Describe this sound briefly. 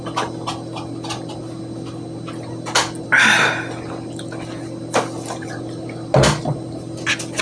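Sparse eating sounds: scattered clicks and taps of a utensil on a plate, with a short scuffle of a drinking bottle, over a steady low hum.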